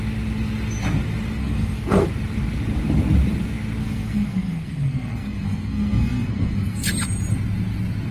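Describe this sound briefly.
Garbage truck engine running steadily.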